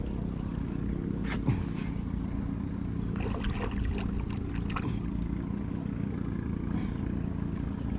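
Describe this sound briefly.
An engine running steadily: a low, even drone that holds one pitch throughout.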